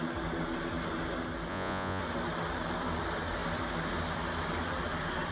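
Turbine Grumman Mallard's two turboprop engines running steadily with the propellers turning as the flying boat taxis slowly on the water.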